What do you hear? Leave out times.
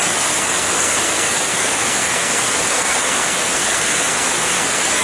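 Steady rush of airflow over a camera microphone mounted under the wing of a Cessna 205 in flight, an even wind noise with no engine tone standing out.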